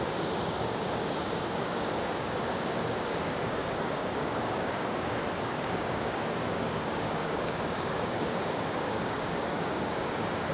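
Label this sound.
stream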